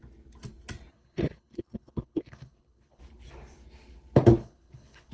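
Handling noise from pulling a circuit card out of a Neve 1073 preamp chassis and moving the unit: a few light clicks and rattles, with a louder dull knock about four seconds in, then two small ticks.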